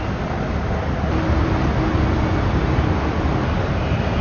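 Steady low rumble of outdoor background noise, with a faint steady hum through the middle of it.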